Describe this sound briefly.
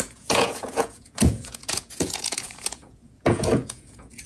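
Foil booster pack of MetaZoo trading cards being torn open and crinkled by hand.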